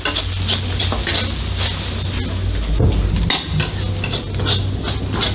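Metal ladle stirring and scraping food in a hot wok, with frying sizzle and a steady patter of small clicks. Two sharp clangs of the ladle on the wok about three and three and a half seconds in.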